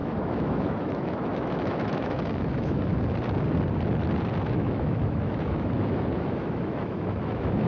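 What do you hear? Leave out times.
Steady rush of wind on the microphone of a moving motor scooter, with the scooter's engine running underneath.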